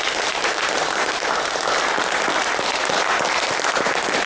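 Audience applauding: many people clapping together in a dense, steady patter of claps.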